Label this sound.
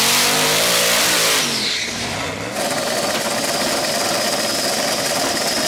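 drag race car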